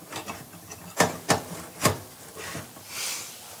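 A few light clicks and knocks of metal being handled: a dishwasher water inlet valve's metal mounting bracket shifted into position against the sheet-metal frame, about four separate sharp clicks in the middle of the stretch.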